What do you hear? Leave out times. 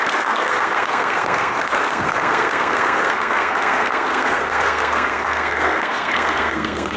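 Audience applauding steadily.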